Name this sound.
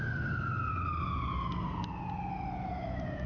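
siren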